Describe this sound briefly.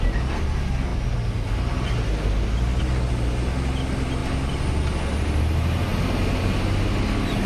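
Truck engine running under way, heard from inside the cab, with road noise.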